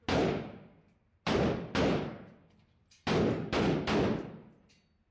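Rifle fired in single shots at an indoor range, about six shots in uneven groups roughly half a second apart, each followed by a long echo off the range walls.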